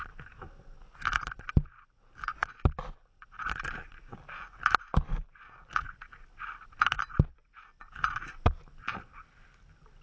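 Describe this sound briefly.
A diving knife sawing and scraping at the mesh of a fyke net underwater.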